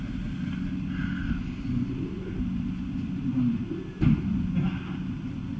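Bus diesel engine running steadily with a low hum, and a single knock about four seconds in.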